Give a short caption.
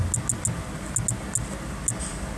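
Smartphone on-screen keyboard key-press clicks as a word is typed: about ten short, sharp ticks in quick bunches.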